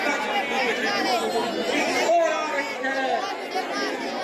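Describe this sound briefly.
Speech throughout: several voices talking, with no other sound standing out.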